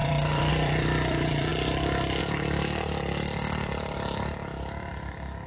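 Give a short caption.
Tractor engine running under load while driving through deep mud.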